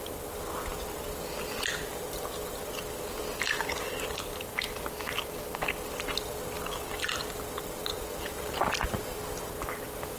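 A person eating baked chicken off the bone close to a clip-on microphone: chewing and biting, with about half a dozen sharp, short clicks scattered through, over a faint steady hum.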